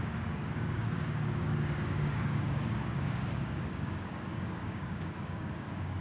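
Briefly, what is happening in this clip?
Steady road traffic noise with the low drone of vehicle engines.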